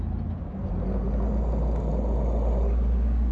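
A steady low rumble with a noisy hiss above it, growing a little stronger about half a second in and easing off near the end.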